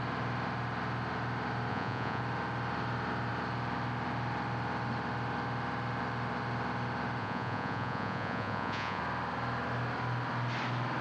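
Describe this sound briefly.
Machinery running steadily in a fireboat's engine room: an even, loud hum with a regular low throb.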